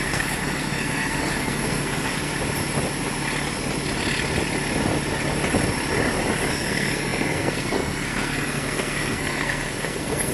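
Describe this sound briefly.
A train in motion heard from an open coach window: the Class 14 diesel-hydraulic locomotive's Paxman Ventura engine running steadily under power ahead, over wheels on the rails and wind.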